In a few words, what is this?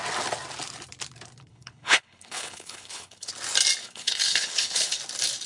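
LEGO bricks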